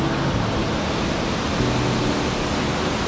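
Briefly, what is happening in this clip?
Shallow mountain stream rushing and splashing over rocks, a steady loud rush of water.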